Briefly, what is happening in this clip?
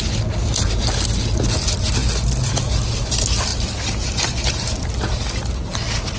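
Dry amaranth seed heads rustling and crackling as they are rubbed and crunched up by gloved hands, in scattered soft bursts.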